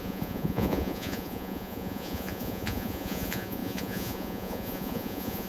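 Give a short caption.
Light clicks and knocks of plastic containers handled on a counter.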